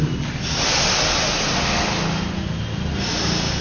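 A person breathing through the nose: a long breath about half a second in, then a shorter one a little after three seconds.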